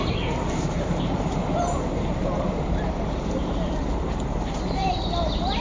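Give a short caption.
Chinook tandem-rotor helicopter flying at a distance, its rotors making a steady low beat, with birds chirping over it.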